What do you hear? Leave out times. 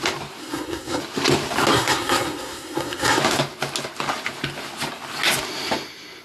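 Plastic Blu-ray cases being handled and one drawn out: irregular clicks and clacks with some rustling.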